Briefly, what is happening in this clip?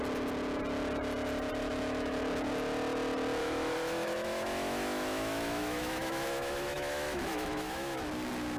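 Aprilia Tuono V4's V4 engine running under way.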